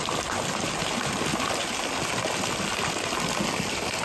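Pool water splashing and churning as a golden retriever paddles through it, with many small splashes from droplets of spray falling onto the surface.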